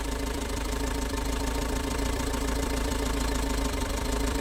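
Van's diesel engine idling steadily while it runs on a lubricant sold as WD-40, fed from a canister in place of diesel fuel.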